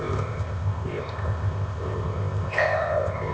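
A dog barks once, loud and short, about two and a half seconds in, over a steady low hum.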